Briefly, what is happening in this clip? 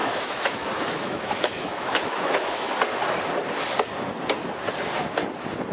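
Passenger coach of a steam-hauled train running at speed, heard from its open window: a steady rush of wheel and rail noise with irregular clicks over the rail joints.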